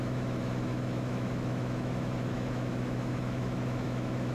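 Steady drone of a Cirrus SR22's piston engine and propeller in cruise, heard inside the cockpit: an even low hum with a light hiss over it.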